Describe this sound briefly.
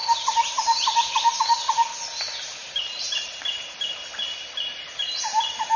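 Tropical forest ambience: a steady high-pitched insect drone, with birds calling in runs of short repeated chirps and quick downward-sweeping notes.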